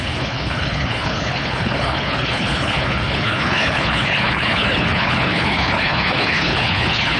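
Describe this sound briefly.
Emirates Airbus A380's four jet engines on final approach, growing steadily louder as the airliner comes in low overhead.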